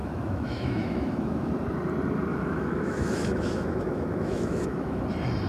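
Steady low rumble of distant engines. A finger brushes the microphone twice, with brief scrapes about three and four and a half seconds in.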